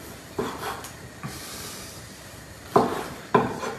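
Knife cutting a tuna steak into small chunks on a cutting board: four soft knocks as the blade meets the board, the last two, near the end, the loudest.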